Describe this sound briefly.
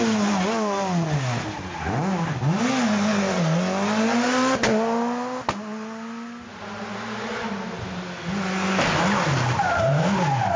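S2000 rally cars, among them Škoda Fabia S2000s with their high-revving 2.0-litre naturally aspirated four-cylinder engines, passing at full attack one after another. The engine note climbs and drops sharply again and again with gear changes and lifts into corners, and the sound breaks off abruptly at each cut to the next car.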